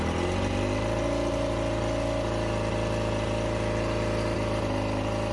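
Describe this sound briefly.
Mercury 150 hp inline-six two-stroke outboard starting and running steadily on a test stand, as a run-up after its WMK carburetor floats and tangs have been set.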